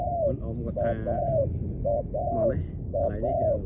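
Spotted dove cooing: repeated phrases of short, arching coos, one after another, falling silent just before the end. Faint high chirps sound above the coos.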